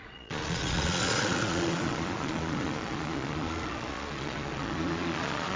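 A car driving up, its engine running under loud road noise, cutting in abruptly about half a second in.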